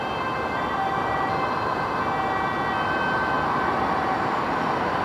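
Dutch ambulance on an urgent run, its two-tone siren alternating between a high and a low note over road noise, growing slightly louder as it approaches.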